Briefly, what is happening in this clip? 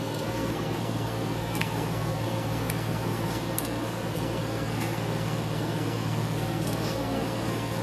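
A steady low hum, with scattered faint clicks.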